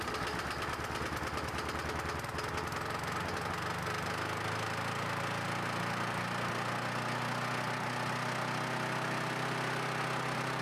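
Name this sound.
lawn mower engine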